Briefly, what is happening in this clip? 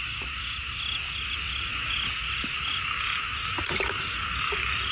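Many frogs calling at once in a dense, steady chorus.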